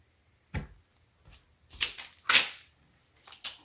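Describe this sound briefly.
Small plastic Lego pieces clicking and clattering as they are picked from a loose pile and pressed together by hand, in irregular short clicks with faint rustling between them.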